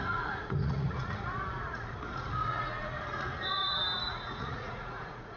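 Indoor volleyball gym: a referee's whistle blown once near the middle, a single steady blast of about a second, over scattered players' and spectators' voices, with a thud of the ball about a second in.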